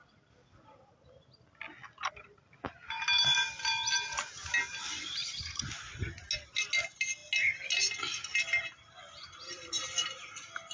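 Scattered small clicks and clinks of plastic camera-housing and mounting-bracket parts and screws being handled and fitted, starting about one and a half seconds in. A louder pitched sound lasts about two and a half seconds near the middle.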